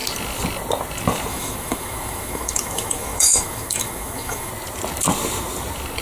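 A person chewing a mouthful of chicken curry and rice, with scattered light clicks, the loudest about three seconds in.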